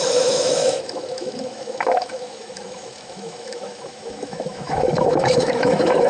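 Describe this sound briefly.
A scuba diver breathing through a regulator, recorded underwater.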